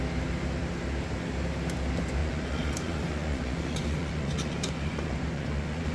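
Steady low mechanical hum in a workshop, with a few faint light clicks of a steel pick against a brake caliper's piston and bore.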